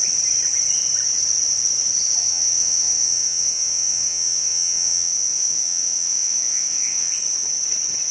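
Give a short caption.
Steady high-pitched chorus of tropical forest insects buzzing without a break.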